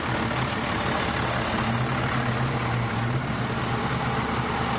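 Classic truck engine running steadily, a deep even hum with no revving.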